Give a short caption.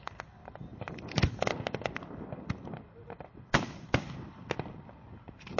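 Fireworks display.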